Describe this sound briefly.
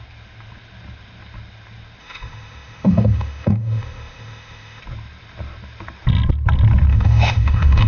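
Cyclocross bike riding over a slatted wooden footbridge: a steady low rumble of tyres and rushing air on the bar-mounted camera, with light knocks from the slats.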